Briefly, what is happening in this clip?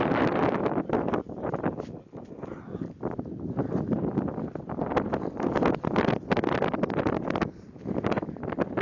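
Wind buffeting a phone's microphone in gusts.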